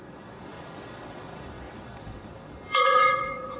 Παναγιά Σκοπιανή, Serifos, Grèce - Churchs bells